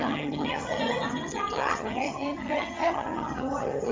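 Chatter of a group of women talking over one another, in a large hall.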